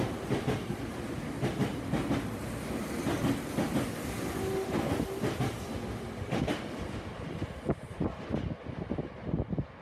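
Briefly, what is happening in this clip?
Tokyo Metro 10000-series electric train pulling away from the platform. Its traction motors whine, rising in pitch in several steps as it gathers speed, and its wheels clatter over the rail joints.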